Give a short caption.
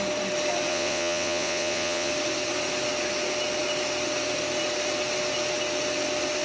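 Haas SR100 CNC router running: a steady whirring noise with a constant whine.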